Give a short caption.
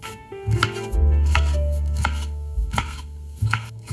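Chef's knife dicing a red bell pepper on a bamboo cutting board: sharp knocks of the blade against the board.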